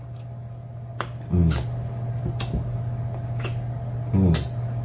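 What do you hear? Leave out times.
Close-miked wet eating sounds from a person eating roasted turkey wings: scattered mouth clicks and smacks from chewing and licking his fingers.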